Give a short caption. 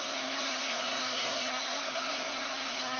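Lionel No. 97 coal elevator's motor running steadily and driving the conveyor that carries coal up to the hopper: a steady hum over a constant gritty mechanical noise.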